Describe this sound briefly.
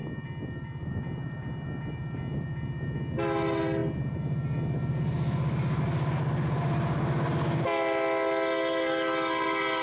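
Union Pacific SD70M diesel locomotive running past a grade crossing over a heavy engine drone.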